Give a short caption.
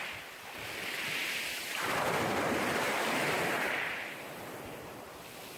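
Small sea waves washing up over a pebble beach.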